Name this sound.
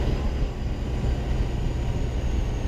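truck engine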